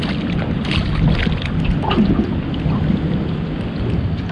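A hooked bream splashing and thrashing at the water's surface beside the boat as it is drawn in, several short splashes over a low rumble of wind on the microphone.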